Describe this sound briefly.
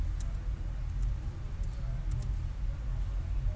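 Computer keyboard keys clicking now and then as code is typed, over a steady low rumble.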